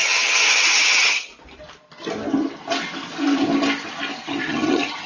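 Shower head hissing loudly as air and water blow out of the plumbing, pressurized by compressed air in the hot water tank; the hiss cuts off about a second in. After a short pause, water gurgles and splashes unevenly in a toilet as its lines are blown out.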